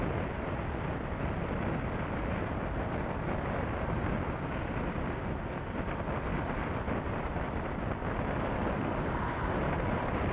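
Wind rush on the microphone over a Honda CB500F's engine running at highway speed, a steady noise that grows a little louder near the end.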